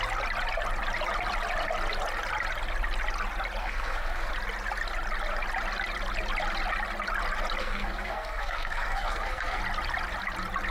Atkočiškės, Lithuania, flooded
spring, flood. hydrophone in river and geophone on metallic structure above
Utenos apskritis, Lietuva, 28 February 2021